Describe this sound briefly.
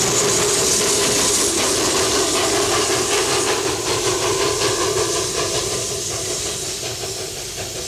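Narrow-gauge steam locomotive hissing steam as it works a train, with the wagons rolling by and clicking over the rails.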